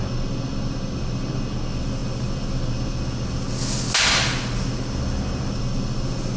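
A single sharp slap, a hand striking a face hard, about three and a half seconds in, over a steady low room hum.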